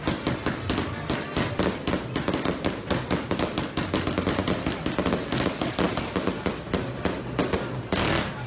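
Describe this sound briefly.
Fireworks going off: a rapid, continuous run of crackling pops from firecrackers and aerial shells.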